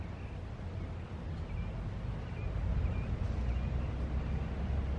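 Wind buffeting the microphone outdoors as a steady low rumble that swells a little towards the middle, with faint short high chirps scattered through it.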